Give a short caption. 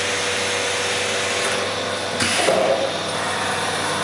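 Multi-spindle CNC router milling bubinga wood.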